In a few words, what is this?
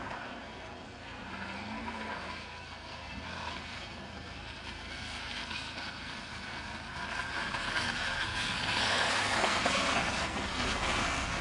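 car engine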